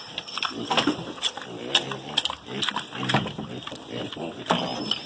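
Domestic pigs grunting several times, with scattered short clicks.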